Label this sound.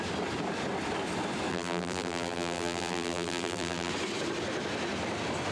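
freight train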